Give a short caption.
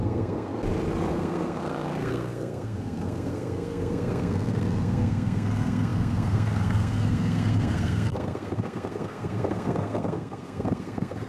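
Motorcycle engines running in a steady drone, the pitch rising and falling now and then.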